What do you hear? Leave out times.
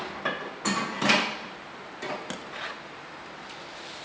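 Metal clatter of a built-in oven's door being pulled open and a metal baking tray taken out over the rack.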